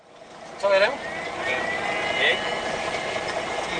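Vehicle engine idling steadily, heard from inside the cab, fading in as the recording starts, with two short bursts of a voice.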